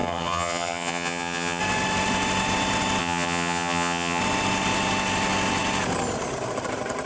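An electric motor whining up to speed over about a second, holding a steady pitch, then stopping about five and a half seconds in. It is most likely the motor spinning the Briggs and Stratton lawnmower engine over for a spark check.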